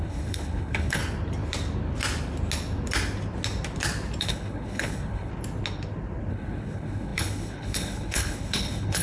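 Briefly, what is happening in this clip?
Manual tufting gun clicking sharply with each squeeze of its handle as it punches yarn through the backing cloth.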